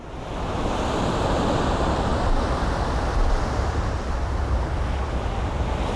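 Surf: small waves washing up on a sandy beach, a steady rushing hiss of water that fades in at the very start.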